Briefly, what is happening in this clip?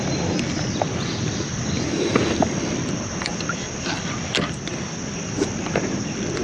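Steady high-pitched insect chorus, with scattered sharp clicks and taps from handling the fishing rod and soft-plastic bait.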